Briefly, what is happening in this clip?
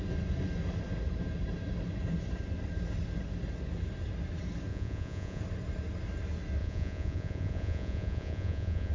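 Canadian National mixed freight train's cars (covered hoppers, gondolas and tank cars) rolling steadily past over a grade crossing, a continuous rumble of wheels on rail, heard from inside a car.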